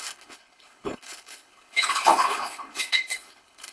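A paintbrush clattering and knocking against a glass rinse jar: a rattling clatter about halfway through, then two sharp, ringing clinks.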